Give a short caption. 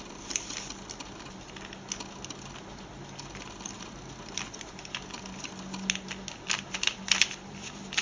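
Plastic pyramid twisty puzzle turned by hand, its pieces clicking and clacking in irregular runs of sharp clicks, thicker in a few quick bursts.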